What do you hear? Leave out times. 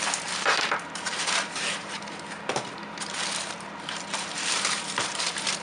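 Clear plastic bag crinkling and rustling in the hands as a keyboard is handled and worked out of its wrapping and foam end caps.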